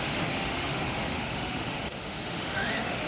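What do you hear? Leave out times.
Sea surf breaking and washing up onto a sandy beach: a steady rushing of waves.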